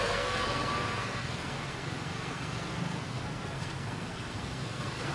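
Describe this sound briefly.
Motorcycle engine running steadily amid road traffic noise.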